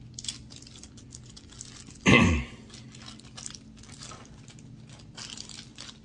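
Small clear plastic parts bag crinkling and rustling as fingers work it open to get out an axle pin, with one brief louder sound about two seconds in.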